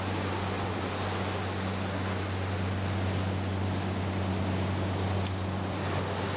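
Ocean surf breaking and washing up on a sand-and-rock beach: a loud, steady rush of noise, with a steady low hum underneath.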